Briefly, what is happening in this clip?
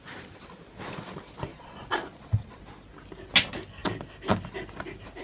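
Dog nesting before whelping: paws scratching and rustling fleece and cotton blankets in irregular scrapes, with some panting.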